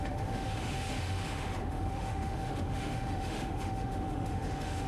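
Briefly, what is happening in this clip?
Diesel locomotive running, heard from inside its cab.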